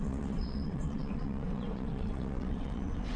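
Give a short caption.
Steady low ambient rumble.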